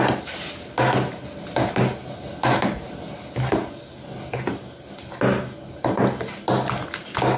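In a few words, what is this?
spoon in bowl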